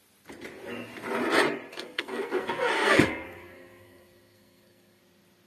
Sound effects > Objects / House appliances
Quickly opening and closing the bunk of my squeaky dorm bed.
closing, opening, open, bunk, close, eeire, squeaky, box, door, gate, squeak, chest, bed, creepy, creak